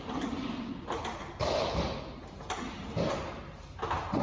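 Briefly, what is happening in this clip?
Irregular knocks and thuds, echoing in a large room, as a worker climbs a stepladder and works at a laminate wall panel.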